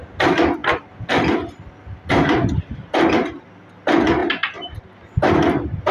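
Thin metal wire rods sliding through the holes of a welded steel rack frame, metal on metal, in short irregular strokes about one a second with brief pauses between.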